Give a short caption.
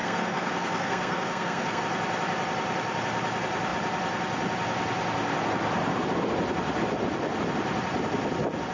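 Compressed air hissing hard from a shop air hose.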